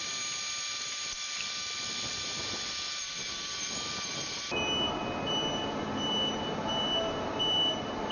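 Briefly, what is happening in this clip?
A factory overhead crane's warning beeper sounds a repeating high beep while it carries an aircraft wing.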